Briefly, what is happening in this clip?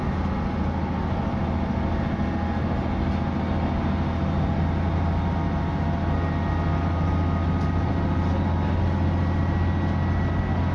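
A diesel railcar running steadily, heard from inside the cabin: a constant low engine drone with a hiss of running noise over it.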